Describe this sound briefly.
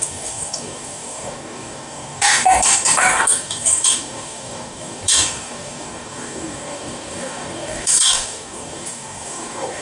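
Stainless steel pot and utensils clinking and knocking against each other in scattered bursts.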